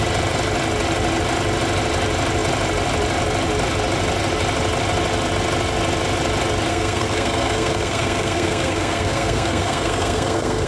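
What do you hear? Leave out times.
Volkswagen Golf engine idling with a steady mechanical clatter.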